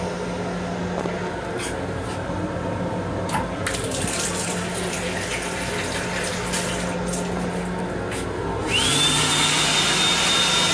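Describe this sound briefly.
M7 railcar toilet going through its flush cycle: several short hissing bursts of rinse water into the stainless-steel bowl over the railcar's steady hum.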